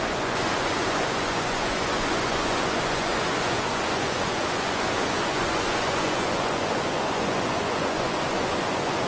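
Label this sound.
sheep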